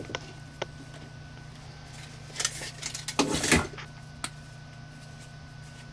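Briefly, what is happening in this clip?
Handling noise of a copper pipe, a tape measure and a marker pen on a table: scattered clicks, taps and short rattles, a few of them louder, over a steady low hum.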